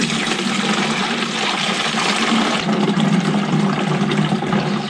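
Liquid pouring and splashing steadily through a motorcycle fuel tank being cleaned out, with a faint steady hum underneath.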